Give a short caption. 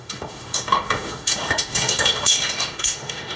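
Irregular small metallic clicks and light scrapes, some with a brief ring, as Phillips screws are threaded by hand up through the steel tube stand into the threaded inserts of a halogen work light fixture.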